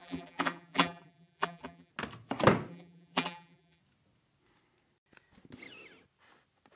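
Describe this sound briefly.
Metal floor vent grille of a furnace cold-air return being handled, lifted out and set down on a wooden floor: a string of irregular clunks and knocks.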